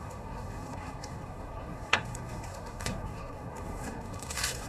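Light handling noises: two sharp clicks a second apart, then the crinkle of a foil trading-card pack being picked up near the end.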